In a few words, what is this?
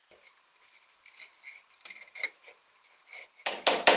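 wood tapping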